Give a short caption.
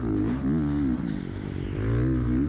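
Honda CRF450RX motocross bike's single-cylinder four-stroke engine revving hard and falling back over and over.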